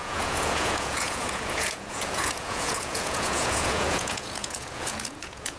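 Close-up crunchy chewing of mini oat cookies, mixed with crinkling of the plastic snack packet. A quick run of sharp crackles and clicks comes near the end.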